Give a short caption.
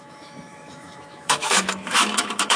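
Small steel pieces being handled and set down on a steel block and worktable.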